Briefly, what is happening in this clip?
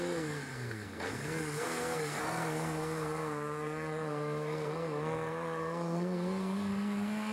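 Fiat Seicento rally car's engine revved hard, its pitch climbing and dropping again and again as the car accelerates, brakes and changes gear through the corners.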